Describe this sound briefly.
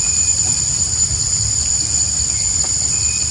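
Steady, high-pitched drone of forest insects.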